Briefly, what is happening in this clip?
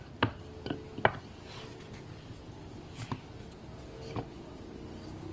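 Wooden rolling pin rolling out soft yeast dough on a floured metal baking tray, with irregular light knocks and taps as the pin and the handled dough meet the tray.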